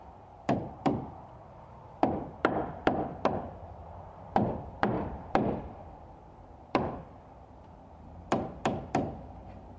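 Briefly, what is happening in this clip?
Hammer driving nails into wooden strips on a cabin wall.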